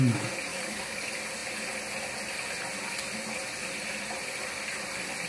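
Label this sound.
woman's voice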